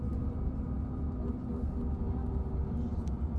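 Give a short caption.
Cabin noise of a LiAZ 5292.67 city bus under way: the YaMZ-53624 compressed-natural-gas engine and drivetrain hum over a steady low road rumble.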